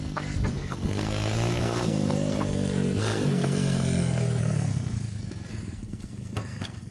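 Dirt bike engine revving up and down as it is ridden, its pitch rising and falling several times, then dropping lower and quieter about five seconds in. A few sharp knocks are heard along with it.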